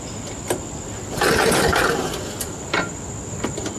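Toro 824 snowblower engine being pull-started: one rasping pull of the recoil rope, cranking the engine for under a second without it firing, with a few light clicks around it. The engine fails to catch, which the owner puts down to too little fuel after the fuel valve had been shut off.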